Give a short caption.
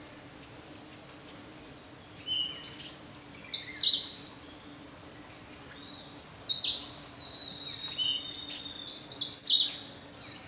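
Birds chirping in clusters of short, high calls that slide sharply downward, with pauses between them, over a faint steady hum.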